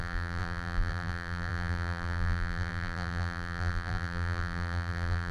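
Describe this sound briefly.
Motorcycle riding slowly and steadily, its engine running under a heavy rumble of wind noise on the bike-mounted camera's microphone.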